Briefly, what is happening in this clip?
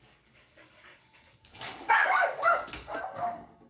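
Dog barking in two bouts.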